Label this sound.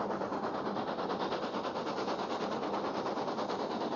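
steam train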